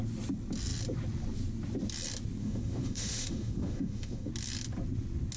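Fishing boat's outboard motor running steadily at trolling speed, a low hum and rumble, with short hissing swooshes coming back about once a second.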